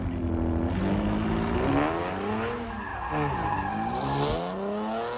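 Chevrolet Camaro drifting: its engine revs up and down several times as the rear tyres spin and squeal on the asphalt.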